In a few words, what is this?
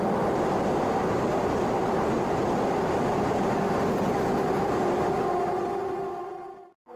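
train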